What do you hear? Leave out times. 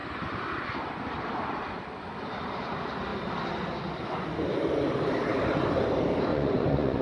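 Boeing 787-9 airliner on approach with its landing gear down, passing low overhead.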